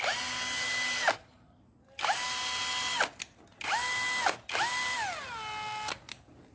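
Makita-branded 18V brushless three-mode hammer drill running with no load in four short trigger bursts. The motor whines, spins up quickly to a steady pitch and cuts off, and the last run winds down with a falling pitch. The drill's motor windings have been reworked to give more torque at a lower top speed of about 1,200 rpm, and it runs on a replacement impact-wrench control board.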